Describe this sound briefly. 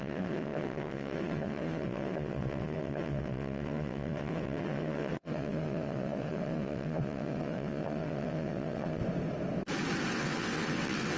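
Steady rush of a flowing river, broken off for an instant several times.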